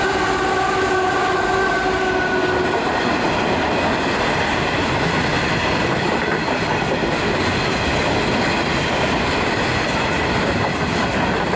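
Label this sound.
freight train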